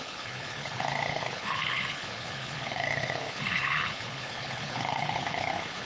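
Koala bellowing: a steady low pulsing drone overlaid with a rasping call that repeats about every second, six or so times.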